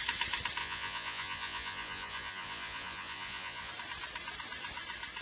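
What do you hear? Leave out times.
Four-cylinder inline model steam engine with a distribution valve, running on compressed air: rapid, even exhaust beats over a hiss of air.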